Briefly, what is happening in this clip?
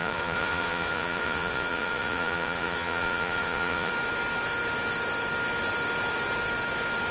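Ritewing Drak flying wing in cruise, heard through its onboard camera: the electric motor and pusher propeller run at a steady, unchanging pitch under a constant rush of air, with a thin high whine above.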